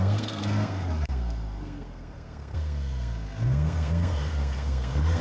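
Mitsubishi Pajero MKII off-road 4x4 engine revved hard in repeated bursts, pitch rising and falling again and again as the truck fights for traction climbing through deep mud ruts.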